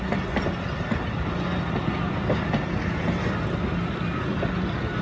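Passenger coaches of an express train rolling past, their wheels clacking irregularly over the rail joints over a steady low hum.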